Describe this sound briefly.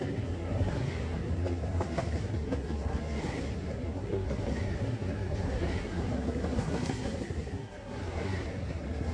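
Cars of a BNSF double-stack intermodal freight train rolling past: a steady heavy rumble with an even clickety-clack of the wheels over the rail joints.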